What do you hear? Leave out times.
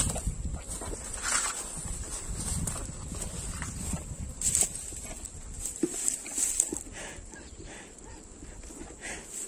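Honeybees buzzing at an open hive, with scattered knocks and scrapes as the hive's metal-covered lid is handled and lifted off. A steady high-pitched whine runs under it all.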